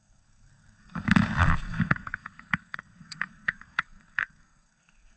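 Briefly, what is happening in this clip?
Handling of a baitcasting rod and reel on a kayak.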